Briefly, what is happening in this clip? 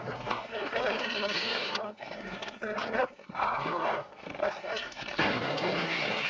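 Dogs snarling and growling on a film soundtrack, a dense, loud mix broken by several sudden cuts.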